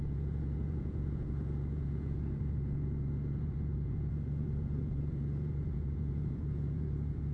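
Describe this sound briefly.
Large motorcycle's engine running at a steady speed while riding.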